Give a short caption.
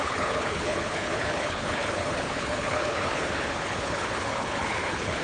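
Steady background hubbub of a large indoor hall, with faint distant voices now and then.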